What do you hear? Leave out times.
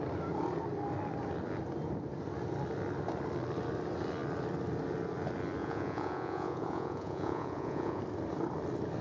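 Off-road motorcycle engines racing on the sand, the pitch rising and falling as the riders accelerate and ease off through the turns. The sound dips briefly.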